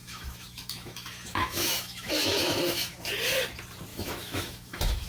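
A metal spoon knocking against a stone mortar, then breathy, stifled laughter, and a few dull thumps near the end.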